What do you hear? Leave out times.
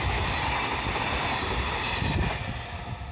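Container freight train hauled by an EF210 electric locomotive passing through the station without stopping: steady rumble and clickety-clack of the wagon wheels on the rails.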